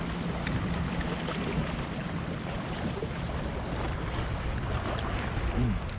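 Steady wind noise on the microphone over open water, with a faint low hum through the first couple of seconds.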